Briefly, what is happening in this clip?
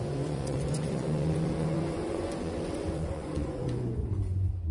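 Truck engine heard from inside the cab, crawling up a rocky off-road trail.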